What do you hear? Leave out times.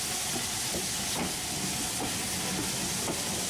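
Steam-hauled passenger train behind Bulleid Battle of Britain class Pacific No. 34081 pulling away past the listener. Its carriages' wheels click over the rail joints over a steady hiss of steam.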